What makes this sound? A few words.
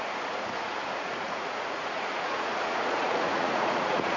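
river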